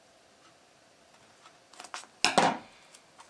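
Scissors cutting a corner off clear self-adhesive laminate film and being laid on the table: a few light clicks, one louder crisp snap and crinkle about two and a half seconds in, and a sharp click near the end.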